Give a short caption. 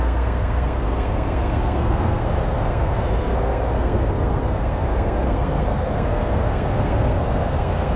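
Steady road noise of a car driving at speed: tyre rumble and wind, unbroken throughout.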